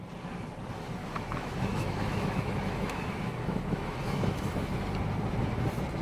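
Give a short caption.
A vehicle driving on a snow-covered road, heard from inside the cabin.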